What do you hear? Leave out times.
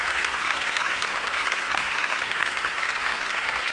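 Audience applauding.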